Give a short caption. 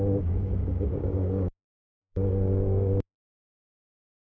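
Kawasaki ZX-10R inline-four engine running steadily at low road speed, heard from the rider's seat.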